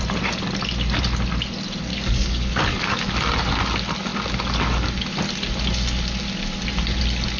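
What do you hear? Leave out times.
Breaded chain pickerel pieces sizzling as they fry in a pan of hot fat, a steady hiss that flares louder a few times as more pieces are laid into the pan.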